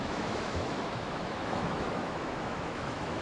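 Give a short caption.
Sea surf washing onto a beach, with wind buffeting the microphone.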